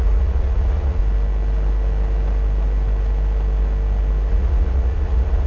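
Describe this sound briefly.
Steady deep rumble with a faint constant hum above it, unchanging in level throughout.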